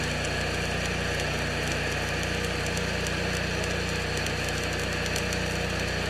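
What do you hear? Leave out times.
Electric arc welding: the arc crackles and sizzles continuously as a bead is laid, with a steady low hum underneath.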